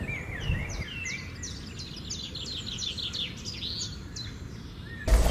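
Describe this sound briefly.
Small songbirds singing in quick, unbroken runs of short high chirps and trills.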